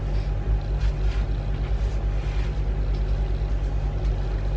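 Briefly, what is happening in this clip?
Steady low hum and rumble of a running machine, unchanging throughout.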